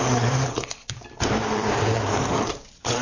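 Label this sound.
blender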